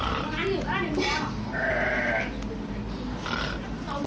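A man's voice talking, then a drawn-out, wavering vocal cry lasting about a second, near the middle.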